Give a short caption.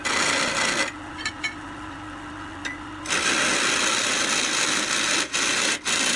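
A wood lathe spinning a pine vase blank while a hand-held turning tool, and later a handful of wood shavings, rubs against the turning wood: a steady scraping rub.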